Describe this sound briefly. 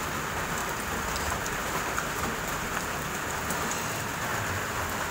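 Steady, even hiss of background noise, with a few faint ticks.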